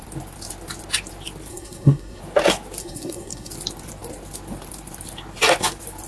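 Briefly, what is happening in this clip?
Hands squishing and rubbing wet masala paste into pieces of red snapper in a stainless steel bowl, with faint ticks and three louder knocks.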